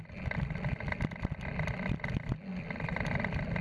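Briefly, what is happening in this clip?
Wind buffeting the microphone at speed, with the rattle and clatter of a bicycle rolling fast over a dirt trail.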